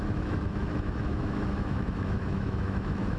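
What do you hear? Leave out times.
RC plane's motor and propeller heard from a camera mounted on the plane, running steadily in flight under heavy wind rush on the microphone.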